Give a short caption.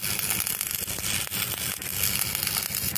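Stick (shielded metal arc) welding: the electrode's arc crackling and sizzling steadily as a joint on a boat's propeller shaft fitting is welded in fixed pipe (5G) position, with a steady low hum underneath.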